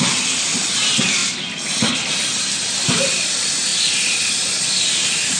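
A steady outdoor hiss with a few soft low knocks, likely from the phone being handled, and faint short falling chirps every second or so.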